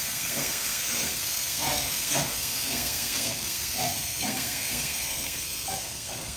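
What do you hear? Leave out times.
MÁV class 424 steam locomotive (424 247 'Bivaly') hissing steam.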